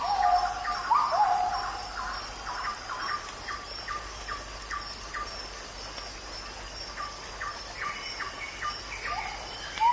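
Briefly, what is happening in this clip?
Birds calling: clusters of four or five short falling whistles, with quick ticking notes and a steady high hum behind them.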